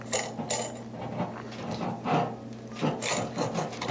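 Light metallic clicks and scrapes as the Kinetic Water Ram's handle and trigger assembly are turned and worked loose on its chrome barrel, with a sharper click near the end.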